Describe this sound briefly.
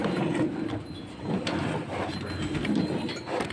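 Gir cross cow being milked by hand: jets of milk squirting from the teats into a steel pail of frothy milk, in quick, uneven pulses.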